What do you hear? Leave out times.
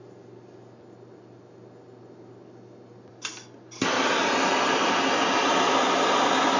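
Handheld gas torch lit with a short puff.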